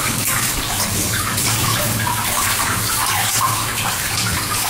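Shallow water trickling and splashing over a cave's rock floor, with small irregular splashes.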